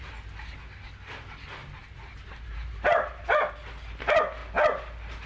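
Dog barking: four short, sharp barks in two quick pairs, starting about three seconds in.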